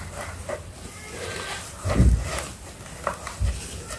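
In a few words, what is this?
hand wiping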